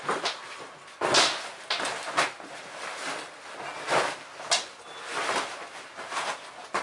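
Black leather jacket rustling and swishing in uneven bursts as it is pulled off, with a few sharper, louder swishes as the sleeves come free.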